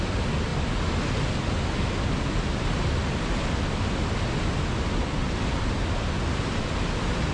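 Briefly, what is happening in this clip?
Whitewater river rapids rushing over boulders: a steady, unbroken rush of water.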